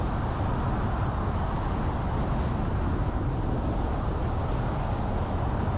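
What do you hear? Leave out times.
Car driving along a road.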